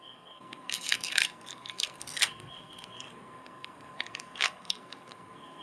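Small wet-wipe packet wrapper crinkling as it is handled, in short crackly spells about a second in, around two and a half seconds, and again near five seconds.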